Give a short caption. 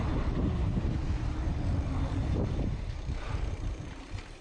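Cross-country mountain bike in motion, with wind rushing over the microphone.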